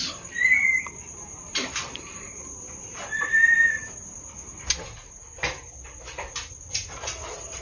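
Small songbirds held in hands rustling and fluttering, with two short thin chirps, one about half a second in and one about three and a half seconds in. A steady high cricket trill runs underneath.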